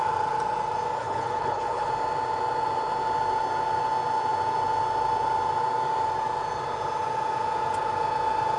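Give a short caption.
BGA rework station running through its heating cycle: a steady whir of its hot-air heater blowers with a steady whining tone over it, while the lead-free solder under the PCH chip is brought up to melting.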